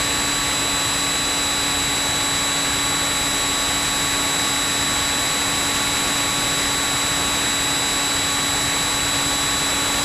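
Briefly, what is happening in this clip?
Steady whine of a Bixler 3's electric motor and pusher propeller in flight.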